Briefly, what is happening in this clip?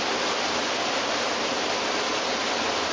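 A small waterfall pouring over rock into a pond, a steady, even rush of falling water.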